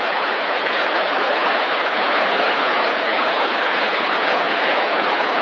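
Distant ocean surf as a steady, even wash of noise.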